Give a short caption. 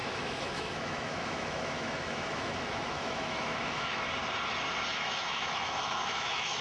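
Airliners on landing approach passing low overhead one after another, a rear-engined twin-jet, a Dash 8 turboprop and an Airbus A320, their engines giving a loud, continuous rushing drone.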